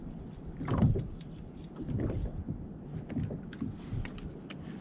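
Water sloshing and slapping against a fishing kayak's hull in irregular surges, with scattered light clicks and knocks.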